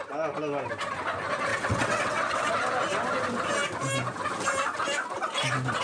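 A flock of Sonali chickens clucking and squawking, many birds at once, scattering as a person moves among them to catch one. The calls thicken about a second in, with sharp squawks standing out in the middle.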